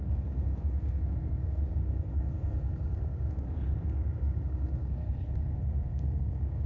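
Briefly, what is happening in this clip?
Cabin noise inside a bus cruising on a motorway: a steady low rumble of engine and tyres on the road surface.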